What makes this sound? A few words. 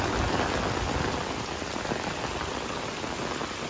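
rain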